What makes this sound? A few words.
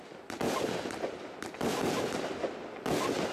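fireworks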